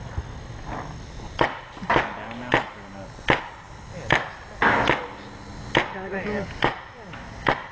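Paintball marker firing single shots: about ten sharp pops, a little under a second apart, starting about one and a half seconds in.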